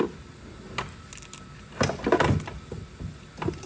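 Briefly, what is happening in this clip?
Handling noise: jacket fabric rustling and brushing close to the microphone, with scattered knocks and clunks from hands working in a snowmobile's engine bay, in irregular bursts.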